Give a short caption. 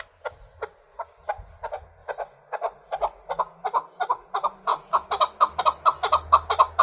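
Chukar partridge giving its rally call.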